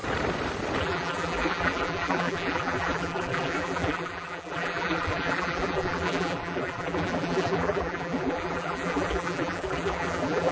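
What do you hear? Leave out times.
Wind rushing over a phone's microphone as a skier moves fast downhill, mixed with the steady hiss and scrape of skis sliding on snow.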